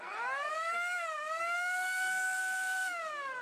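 A football ground's motor siren winds up in pitch over about a second and holds a steady wail with a brief dip. It winds down near the end. At an Australian rules match this siren signals the end of a quarter.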